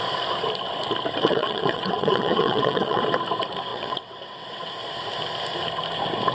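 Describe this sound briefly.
Underwater noise picked up by a camera below the surface.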